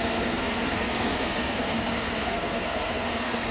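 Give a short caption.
Log band sawmill running steadily with its blade cutting a sonokeling (Indonesian rosewood) log: a constant mechanical whir with a hiss over it.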